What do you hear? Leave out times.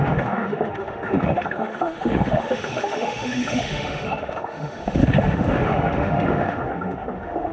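Scuba diver breathing underwater through a regulator.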